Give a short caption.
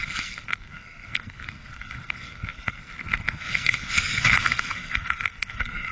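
Skis swishing through deep powder snow: an uneven hiss that swells and fades over and over, with a few sharp knocks.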